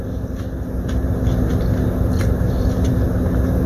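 Close-up chewing of a piece of milk chocolate with pretzel bits, with faint scattered crunches, over a steady low hum inside a car.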